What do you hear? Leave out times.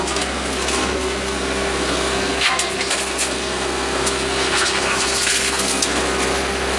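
Engine crusher running: a steady drive hum with a constant tone, broken by many irregular sharp cracks and clatter as material is crushed and fragments drop out of the chute.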